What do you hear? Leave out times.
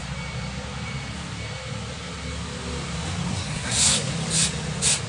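The forge's air blower runs with a steady low drone, and several short, sharp hisses come from water striking the red-hot blade and coals.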